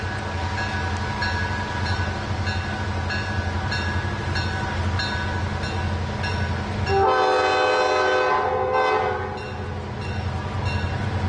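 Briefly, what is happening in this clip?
Diesel-electric locomotive approaching with its engine running, growing louder as it nears.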